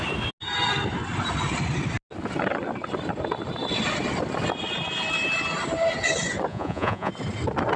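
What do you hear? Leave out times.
Busy street traffic heard from a moving motor scooter, with engine and road noise and wind on the microphone. Vehicle horns honk several times.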